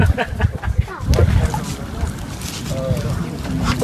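Indistinct voices of people talking nearby, with a few short knocks near the start and about a second in, over a low rumble of wind or handling noise.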